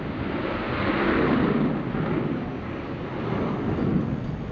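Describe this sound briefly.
F-16 Fighting Falcon's jet engine at high power as the fighter climbs away after takeoff, a loud rushing roar that swells and fades.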